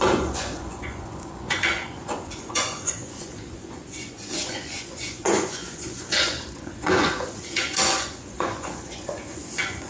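Scattered light clicks and knocks of hard motorcycle parts being handled and fitted, about a dozen over several seconds, the loudest a sharp knock about two-thirds through.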